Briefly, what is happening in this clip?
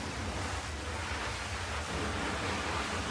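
High-pressure water jet from a pressure washer lance blasting mud off a dump truck's steel chassis frame: a steady hiss of spray striking metal.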